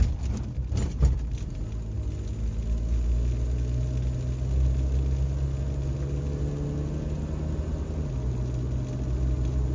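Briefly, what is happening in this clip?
Car engine running and tyre rumble, heard from inside the cabin while driving.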